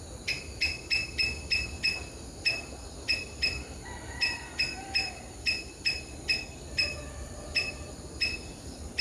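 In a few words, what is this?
animal call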